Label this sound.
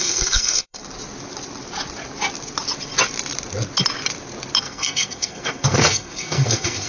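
frying, spoon clinking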